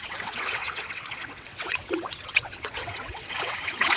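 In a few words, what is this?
water splashing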